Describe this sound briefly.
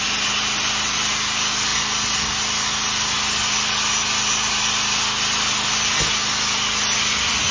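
Corded electric angle grinder with a 120-grit flap disc running steadily while grinding old paint off a ship's metal air horn: a constant motor hum under the hiss of the disc on the paint and metal.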